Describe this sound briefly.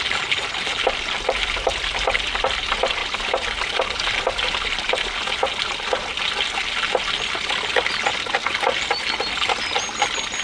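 Beef sizzling as it grills.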